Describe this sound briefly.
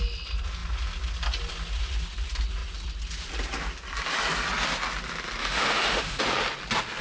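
Handling noise from a handheld camera: a steady low rumble with scattered light clicks.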